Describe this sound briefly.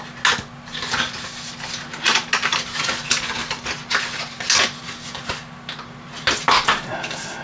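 Cardboard and paper watch packaging being handled: irregular rustles, taps and clicks of the box, sleeve and inserts.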